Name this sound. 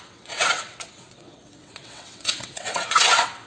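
trowel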